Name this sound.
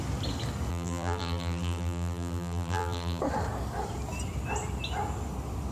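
pouring water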